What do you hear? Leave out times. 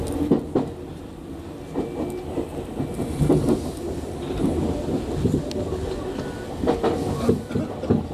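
Tokyu 9000 series electric train running on the Oimachi Line: its wheels knock over rail joints with a low rumble.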